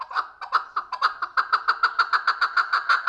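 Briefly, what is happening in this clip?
Chukar partridge calling.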